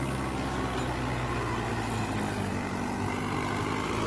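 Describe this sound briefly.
Mahindra 575 tractor's diesel engine running steadily under load, driving a rotavator that churns the soil.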